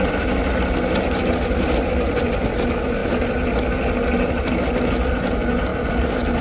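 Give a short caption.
Axial Capra 1/10 RC rock crawler's Hobbywing Fusion SE brushless motor and geared drivetrain running at slow crawl speed, a steady whirr with gear whine.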